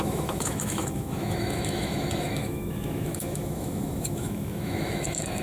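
Small plastic Lego-compatible Sembo building bricks clicking as tiny pieces are pressed onto a plate and handled: a few scattered sharp clicks, the sharpest about three seconds in.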